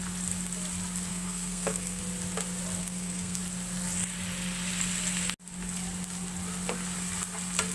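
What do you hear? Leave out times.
Minced garlic and sliced onion sizzling steadily in oil in a non-stick frying pan, with a spatula stirring and scraping, giving scattered light clicks. A steady low hum runs underneath.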